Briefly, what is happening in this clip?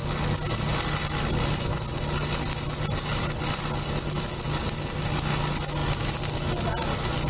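Electric arc welding: the arc's steady crackling hiss as the fitter runs a weld, over a constant low machine hum.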